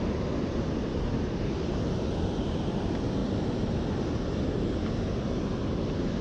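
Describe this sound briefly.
Steady rush of water pouring out of a dam's outlet gates and churning in the river below.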